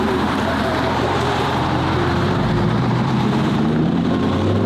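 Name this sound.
car engine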